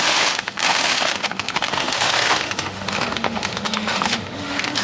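Plastic bag of frozen chicken wings crinkling and rustling as it is handled and pulled from the freezer, a dense crackle of many small crinkles.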